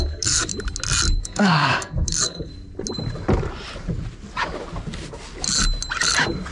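Irregular knocks and rustles from a phone camera being handled aboard a boat, with a man's short grunt about a second in.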